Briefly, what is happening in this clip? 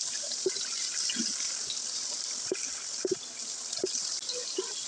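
Lemon juice squeezed by hand dripping into simmering karahi gravy: about half a dozen separate drops plopping into the liquid, over a faint steady hiss.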